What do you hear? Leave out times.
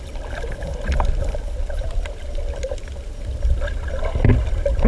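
Underwater sound through a GoPro's housing: a muffled low rumble of moving water.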